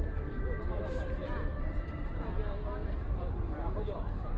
Penglai Park, Shanghai - playing cards
Very cold weather, Many people gathered in the square park, Group of a group of people gathered together playing cards, Binaural recording, Zoom H6+ Soundman OKM II